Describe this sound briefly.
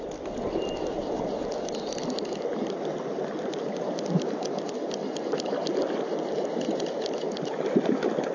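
Shallow stream running steadily, with intermittent splashing and short clicks as a hooked brown trout thrashes at the surface while being played to the net.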